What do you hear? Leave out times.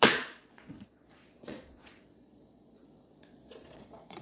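Kenwood countertop blender running at one steady speed with a steady motor hum, blending almonds, ice, sugar and milk into a drink.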